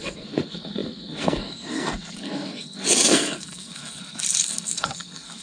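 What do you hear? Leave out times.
Light clicks and rustles of hands unhooking a small bass held in a plastic fish lip-grip.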